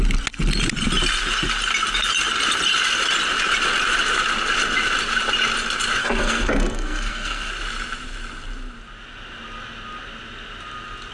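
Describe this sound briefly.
Garbage truck's hydraulic ejector running steadily with a whine as it pushes a compacted load of recycling out the back, with scattered clinks and rattles from the falling recyclables.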